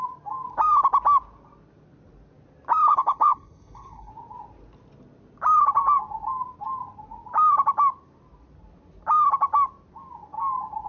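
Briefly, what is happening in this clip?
Zebra dove (perkutut) cooing loudly.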